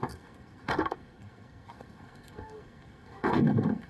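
Stones dropped into a metal bucket, clattering against the metal and each other: one knock at the start, another about a second in, then a longer rattle of several stones a little after three seconds.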